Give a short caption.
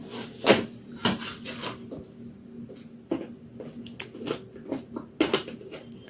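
Plastic toy parts knocking and clicking as they are handled and fitted together, with a few sharper clacks scattered through.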